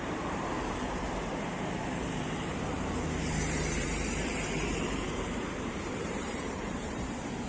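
Road traffic on a city street: cars passing with engine hum and tyre noise, swelling louder about halfway through as a vehicle goes by. Wind rumbles on the microphone.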